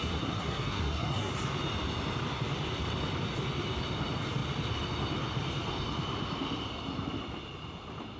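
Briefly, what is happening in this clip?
Freight train passing at speed.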